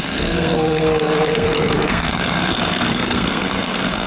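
Four-engine radio-controlled model B-17 landing on grass and rolling out: its propellers give a wavering hum for about a second and a half, over a steady rush of the model rolling across the grass, with a few sharp clicks between one and two seconds in.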